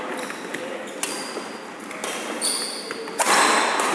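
Badminton rally: three sharp racket strikes on the shuttlecock about a second apart, with shoes squeaking on the wooden court and voices in the background.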